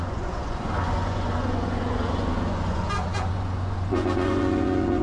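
Lorry air horns blasting several times over the steady low drone of the truck's engine. The longest and loudest blast comes about three and a half seconds in and lasts just over a second.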